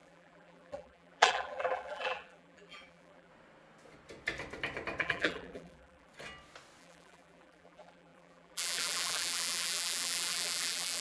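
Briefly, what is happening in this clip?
Metal clanks and rattles of brake parts being handled.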